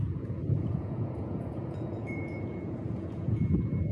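Gusty wind buffeting the microphone, a steady low rumble. A wind chime rings a single high note about two seconds in, and again near the end.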